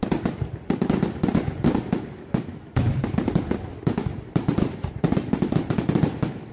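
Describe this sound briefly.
Aerial firework shells bursting in a fast, dense barrage of bangs and crackles.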